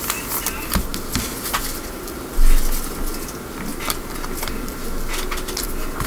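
Trading cards being flipped and slid over one another in the hands: scattered light clicks and rustles, with a short low thump about two and a half seconds in.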